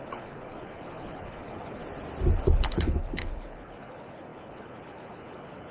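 Steady rush of weir water and wind. About two and a half seconds in, a short cluster of low knocks and a few sharp clicks from handling.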